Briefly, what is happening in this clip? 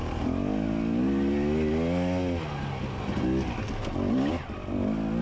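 Dirt bike engine under way on a trail, revving up and down over and over as the throttle opens and closes.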